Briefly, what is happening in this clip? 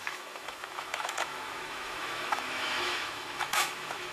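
An AKKO 3084 mechanical keyboard's plastic case being handled and turned over.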